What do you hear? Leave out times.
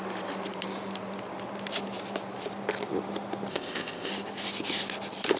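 Hands turning and fingering a small cardboard toy box.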